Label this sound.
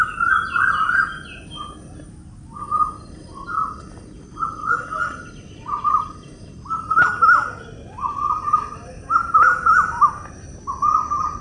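bird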